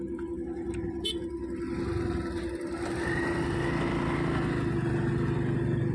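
A motor vehicle's engine running steadily, with louder engine and road noise building from about one and a half seconds in and holding. A single sharp click about a second in.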